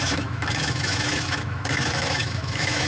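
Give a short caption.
Wood lathe running steadily while a hand-held turning tool scrapes into the spinning wooden blank, a continuous rasping cut that breaks off briefly several times.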